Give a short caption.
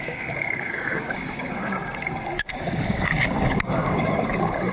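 Underwater sound of a scuba diver's regulator breathing: exhaled bubbles gurgling in long rushing bursts.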